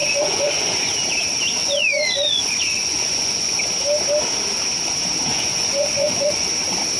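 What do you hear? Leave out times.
Outdoor bush ambience.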